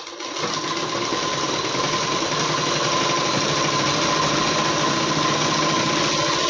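Domestic straight-stitch sewing machine running steadily, its needle stitching a seam through the layered blouse fabric. It starts just after the opening and eases off near the end.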